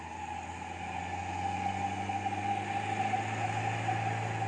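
Truck engine running steadily under load. Its low drone grows louder about two seconds in.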